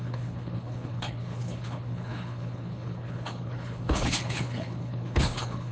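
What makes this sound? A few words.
heavy bag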